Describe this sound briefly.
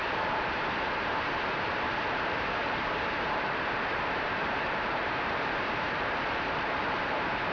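Steady, loud rush of air over the onboard camera of a radio-controlled model Cessna 188 in flight, with a faint steady whine from its motor and propeller underneath.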